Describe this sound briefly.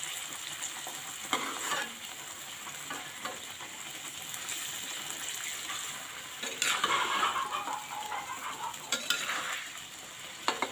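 Red balado chili sauce sizzling in a metal wok as a metal spatula stirs and scrapes through it over omelette, with occasional clinks of the spatula on the pan.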